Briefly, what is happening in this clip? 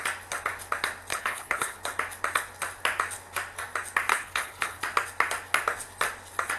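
Asalato (kashaka) shakers swung on their cord.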